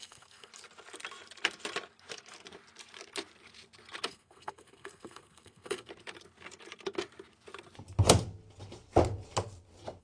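Plastic clicking, scraping and rattling as a tumble dryer's plastic outer ring assembly is worked onto its hooks in the chassis, with two louder knocks about a second apart late on.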